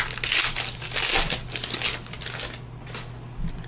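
Foil wrapper of a 2016 Spectra football trading-card pack crinkling and tearing as it is ripped open by hand, in quick crackling bursts over the first two and a half seconds.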